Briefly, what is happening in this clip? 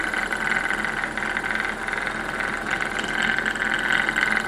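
Homemade free-piston Stirling engine running steadily, its piston shuttling in a glass cylinder and driving a linear generator.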